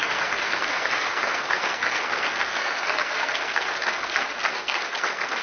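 Audience applauding: many people clapping together in a dense patter that eases slightly near the end.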